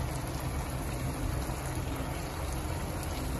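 Eggs frying in a nonstick pan on a bed of cooked potato, onion and tomato: a steady sizzle and bubble.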